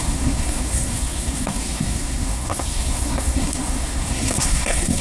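Scattered small clicks and handling noises of hands baiting a fishing hook, a few isolated ticks with the sharpest about three-quarters of the way through, over a low steady outdoor rumble.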